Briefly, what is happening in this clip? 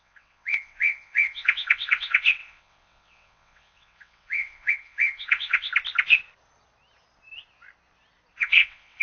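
Small birds chirping in quick trilled bursts.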